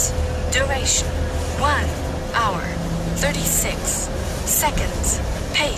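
Inside a moving city bus: a steady low rumble from the bus with a faint steady hum, and a person's voice talking in short phrases over it.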